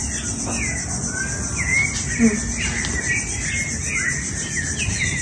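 Steady high-pitched insect chorus, like crickets or cicadas, with birds chirping over it in short rising and falling calls. The sound cuts off suddenly near the end.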